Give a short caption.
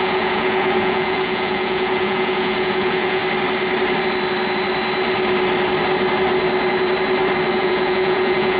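Boeing 747-400F freighter's four jet engines running steadily: a loud, even roar with a high whine and a lower hum held at constant pitch.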